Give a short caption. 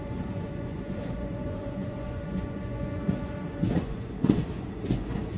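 Passenger train coach rolling slowly, a steady low rumble of wheels on rail.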